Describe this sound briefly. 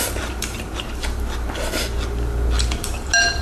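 Two people eating rice-vermicelli noodle soup: slurping noodles and chewing, with scattered clicks of chopsticks and spoons against ceramic bowls.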